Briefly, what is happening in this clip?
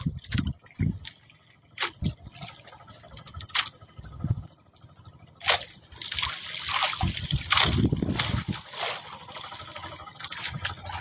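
Water slapping, trickling and dripping around a small fishing boat, with irregular knocks and low thumps.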